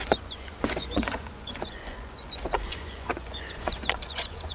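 Young chickens peeping in the coop: short high peeps scattered through, with light sharp taps and clicks among them.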